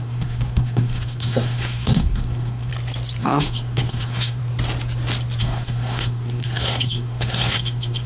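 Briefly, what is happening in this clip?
Crinkled paper rustling and crackling as it is pressed and rubbed down onto a gel printing plate, with metal bangle bracelets clinking in many short irregular clicks. A low steady hum runs underneath.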